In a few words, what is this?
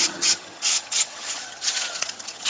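hiss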